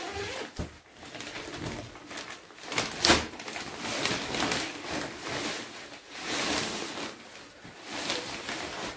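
Nylon pop-up pet tent rustling as it is pulled from its carry bag and sprung open, with a sharp snap about three seconds in, then continued rustling of the fabric as it is handled.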